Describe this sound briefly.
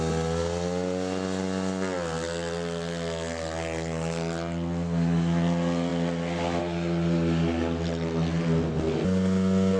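Speedway motorcycle's single-cylinder engine revving as it laps the track, its pitch rising and falling.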